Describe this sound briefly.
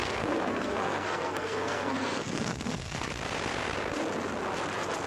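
Heavy railway gun firing.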